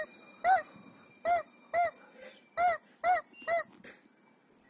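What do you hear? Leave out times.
Rubber screaming chicken toy squeezed by hand again and again.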